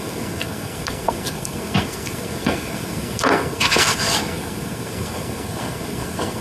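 Small plastic clicks and taps from handling a strip of acrylic paint pots while opening the black pot, with one louder sharp click about three seconds in and a short scratchy rustle just after it.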